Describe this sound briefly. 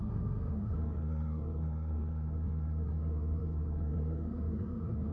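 A light single-engine propeller plane's piston engine at full takeoff power, heard from inside the cockpit: a loud, steady drone through the takeoff run and into the climb.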